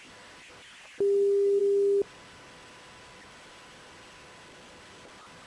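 Telephone line hiss with a single ringback tone, one steady low beep lasting about a second, as the call rings at the other end before it is answered.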